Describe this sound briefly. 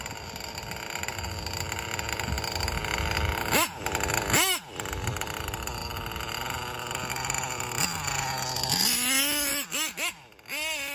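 Nitro engine of an MBX7 RC truggy (Nova .28) running.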